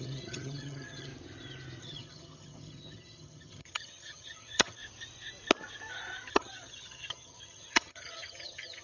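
Meat cleaver chopping through raw pork bones on a wooden chopping block: five sharp chops in the second half, roughly a second apart. Before them a low steady hum stops abruptly about three and a half seconds in, and chickens cluck faintly throughout.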